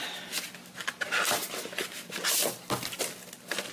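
Packaging being opened by hand: faint, intermittent crinkling and rustling, with a couple of sharp clicks.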